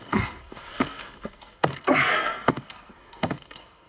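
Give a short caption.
Footsteps and knocks on a wooden floor, a dozen or so irregular short thuds.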